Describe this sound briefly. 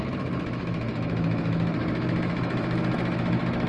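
1950 Land Rover Series 1's four-cylinder petrol engine running steadily at low speed as the vehicle crawls along a rough track towards the listener, growing gradually louder as it approaches.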